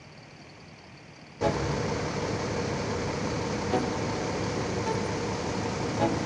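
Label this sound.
bus engine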